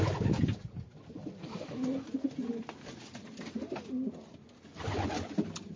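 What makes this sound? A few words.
pigeon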